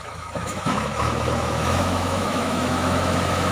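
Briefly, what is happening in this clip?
JCB 3DX backhoe loader's diesel engine running steadily.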